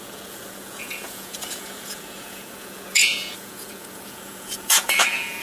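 Split wooden kindling sticks set down on a steel fire pan: a sharp clatter with a metallic ring about two and a half seconds in, then a loud knock and a few quicker clinks near the end, each ringing briefly.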